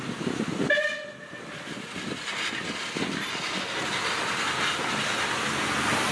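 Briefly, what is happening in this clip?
Southern Railway Merchant Navy class steam locomotive No. 35006 running slowly past tender-first, its steam hiss building steadily as the engine comes level.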